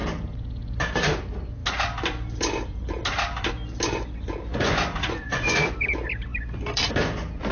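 Small toy parts being picked up and set down: a run of light clicks and clatters, about one or two a second, over a steady low hum.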